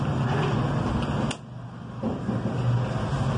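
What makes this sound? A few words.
impact wrench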